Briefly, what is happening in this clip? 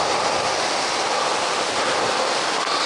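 Steady outdoor background hiss, like light wind or distant ambience.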